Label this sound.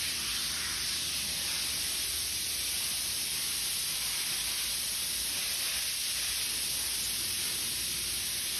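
hiss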